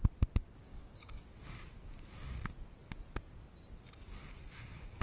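Wind buffeting the camera's microphone in soft gusts, with scattered sharp clicks and a cluster of loud knocks near the end from the handheld camera being handled.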